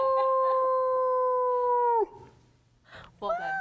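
A person howling like a wolf: one long, steady held howl that cuts off a little after two seconds, then a shorter howl falling in pitch near the end.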